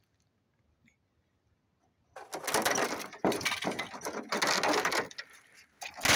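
Brittle plastic inner liner of a shot-up refrigerator door cracking and crunching as it is pulled and broken away by hand. It comes in two spells, starting about two and a half seconds in, with a short pause and a louder second spell near the end.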